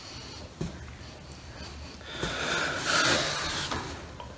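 A man's heavy, breathy exhale, a little over a second long, about two and a half seconds in, against quiet room tone with a faint click near the start.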